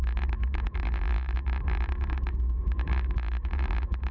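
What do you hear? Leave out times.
Wind buffeting the microphone of an action camera mounted on a moving road bicycle.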